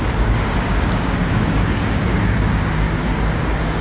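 Steady outdoor background noise: mostly a low rumble with a light hiss above it, and no single event standing out.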